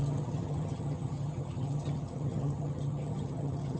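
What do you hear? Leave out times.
Consul 16 kg top-load washing machine spinning a load of towels while draining: a steady motor hum with water running out.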